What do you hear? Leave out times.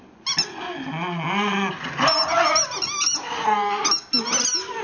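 A corgi and a Shiba Inu growling in play as they tug at a toy between them.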